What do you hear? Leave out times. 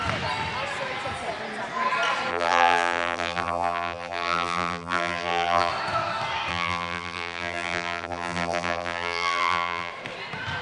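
A basketball bouncing on a hardwood gym floor, with the overlapping chatter of children and adults running through.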